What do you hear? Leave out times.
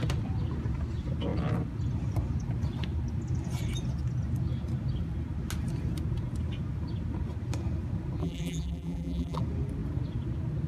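Hand handling a plastic wiring connector at a car door: a few sharp clicks.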